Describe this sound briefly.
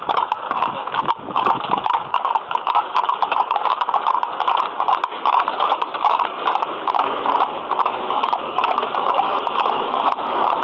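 Hooves of a pair of carriage horses walking on a paved lane, a steady clip-clop of overlapping hoofbeats, heard from the carriage behind them.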